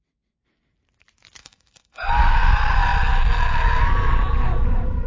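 Sudden horror jump-scare blast: a loud, distorted, wavering shriek over a deep rumble, about three seconds long, coming in abruptly after a few faint crackles.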